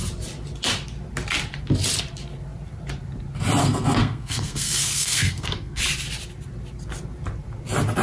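Pencil marking on pattern paper, and a plastic pattern-drafting ruler laid down and slid across the paper: short taps and scratches, then longer rubbing and scraping about three and a half seconds in and again near the end.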